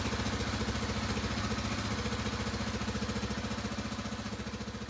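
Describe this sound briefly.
KTM 690 Enduro R's single-cylinder engine idling steadily just after starting, on its first run after an oil and filter change.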